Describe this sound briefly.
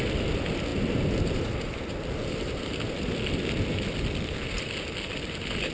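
Mountain bike rolling fast over a gravel trail: steady tyre noise with clicks and rattles from the bike jolting, and wind on the microphone.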